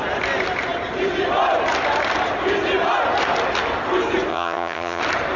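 Arena crowd shouting and cheering, with loud shouts rising out of the steady crowd noise about every second and a half.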